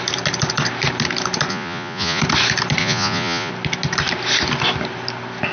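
Typing on a computer keyboard: a quick run of key clicks, a brief pause about one and a half seconds in, then more keystrokes.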